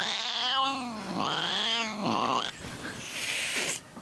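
Domestic cat yowling: three long, wavering calls, the first the loudest and falling in pitch, then a breathy noise near the end.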